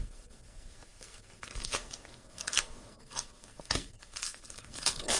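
A foil wrapper of a 2022 Topps Stadium Club baseball card pack being torn open and crinkled by hand, in a series of short rips and crackles that bunch up in the second half.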